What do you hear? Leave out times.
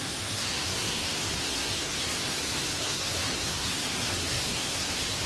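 Steady rain on a car during a drive: an even hiss with a faint low rumble underneath.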